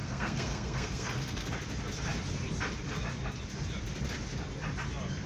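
Passenger train running, heard from inside the carriage: a steady low rumble of the wheels on the track with scattered faint clicks.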